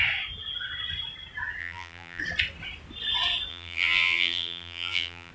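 Bricks being laid in wet cement mortar: faint scrapes and knocks of brick and mortar, with a short loud scrape at the start and one sharp tap near the middle.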